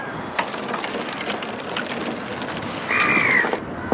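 A bird call, one loud arched cry lasting under a second, about three seconds in, over steady outdoor background noise with a few faint knocks.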